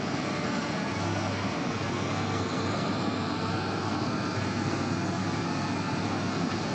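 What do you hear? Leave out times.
Heavy diesel engines of a dump truck and a Komatsu 350 hydraulic excavator running at an earthworks, a steady loud drone with a constant hum.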